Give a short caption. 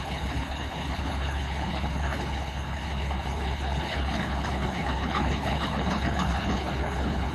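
Heavy diesel construction machinery running with a deep, steady rumble.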